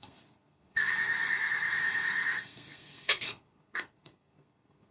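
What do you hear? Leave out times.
Software-defined radio receiver audio, tuned near 441.9 MHz, heard through a laptop speaker.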